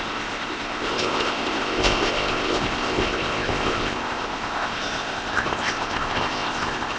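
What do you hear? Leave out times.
Chili curry sizzling and bubbling in a pan.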